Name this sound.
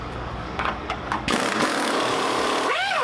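impact wrench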